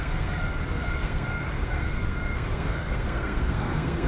Donggang Road, Yilan City - Train traveling through
Train traveling through, Standing beside the railroad crossing, Binaural recordings, Zoom H4n+ Soundman OKM II